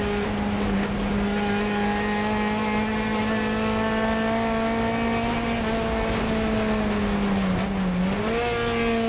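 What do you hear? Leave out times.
Fiat 124 Coupe race car's four-cylinder engine running hard at high revs, heard from inside the cabin, its note climbing slowly with speed.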